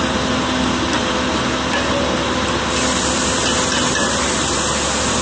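A metal slotted spoon scraping and clicking faintly against an aluminium pot while cooked chicken pieces are lifted out of broth, over a steady kitchen hiss that grows a little brighter about three seconds in.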